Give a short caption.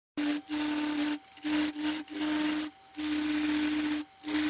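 Wood lathe running with a steady hum while a turning tool cuts the spinning walnut in many short passes. Each cut is a burst of hissing and scraping.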